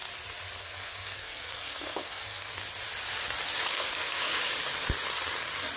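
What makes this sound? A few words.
frying food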